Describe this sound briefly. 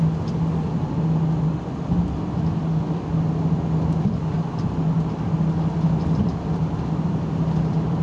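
Inside a semi truck's cab at highway speed: the truck's diesel engine drones steadily over the rumble of tyres on the road.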